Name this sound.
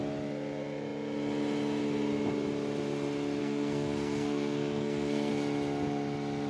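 boat engine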